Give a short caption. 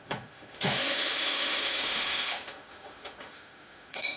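Cordless drill/driver backing out a TV stand screw: a few light clicks.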